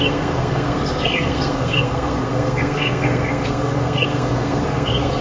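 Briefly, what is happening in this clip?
Backyard birds chirping in short, scattered calls over a steady low hum.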